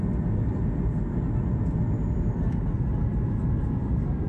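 Steady low rumble of a Ryanair Boeing 737's cabin on landing approach: engine and airflow noise heard from a window seat over the wing, with the flaps extended.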